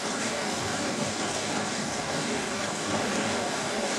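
Water-driven sawmill machinery running, its water wheel drive, shafting and belt making a steady mechanical noise.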